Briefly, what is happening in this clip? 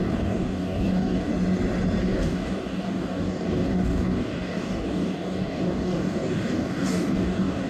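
Double-stack intermodal freight well cars rolling past at close range: a loud, steady rumble of steel wheels on rail, with a few sharp clacks and faint high wheel squeal now and then.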